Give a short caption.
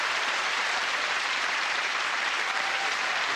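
Studio audience applauding, a dense steady clapping at full strength throughout.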